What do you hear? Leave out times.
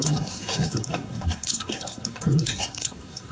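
Wet eating sounds: fingers mixing and squeezing dal and rice on a steel plate, with chewing and lip smacks. Short sticky clicks run throughout, with a few louder wet smacks.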